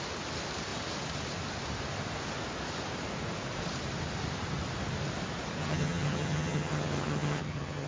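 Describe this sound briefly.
Steady heavy rain with rolling thunder.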